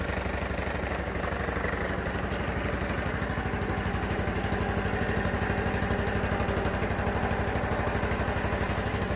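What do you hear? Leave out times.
A 1986 Honda Elite 150 scooter's single-cylinder four-stroke engine idling steadily, running again on a replacement carburetor instead of stalling.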